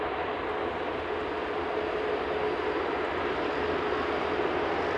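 Airbus A380-841's four Rolls-Royce Trent 970 turbofans running at low thrust as the airliner taxis: a steady jet hum with a steady mid-pitched tone, getting a little louder about one and a half seconds in.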